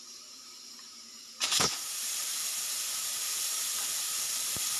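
Pressure cooker venting steam with its whistle weight lifted off: a faint hiss, then about one and a half seconds in a sudden burst and a loud, steady jet of steam hissing from the open vent, releasing the pressure after cooking with the flame turned off.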